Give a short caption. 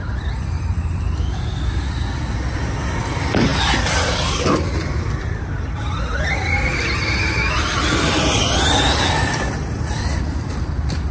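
ARRMA Mojave 4S radio-controlled short course truck driving and jumping: the whine of its brushless motor and drivetrain rises and falls in pitch as it speeds up and slows.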